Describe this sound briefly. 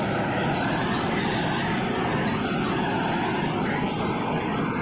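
Handheld gas torch burning with a steady rushing hiss, its flame played over a painted steel tube to heat and loosen the old paint.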